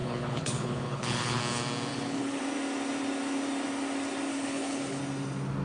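TIG welder arc buzzing steadily as silicon bronze filler rod is laid onto the cracked thermostat-housing bolt boss of a cast-iron cylinder head, with a sharp click about half a second in. The buzz changes tone between about two and a half and four and a half seconds in.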